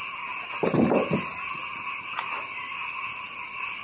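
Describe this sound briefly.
Steady chorus of night insects trilling, several high, fast-pulsing songs running together without a break. A few short knocks and thumps.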